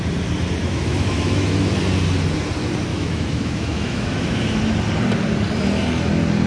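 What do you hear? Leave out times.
Steady road traffic noise, with engines running in a low, wavering hum.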